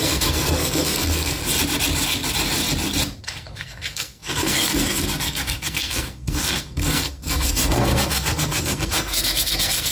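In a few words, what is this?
sandpaper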